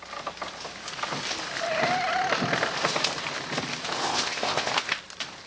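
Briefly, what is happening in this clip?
Small engine of the cable winch hauling the main lines, running hard with its pitch bogging down several times under the pull and recovering.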